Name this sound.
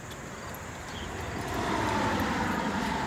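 car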